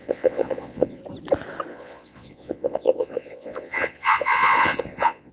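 Chickens clucking in quick, short low notes around a pecking, scratching red junglefowl rooster. A short rooster crow comes about three and a half seconds in.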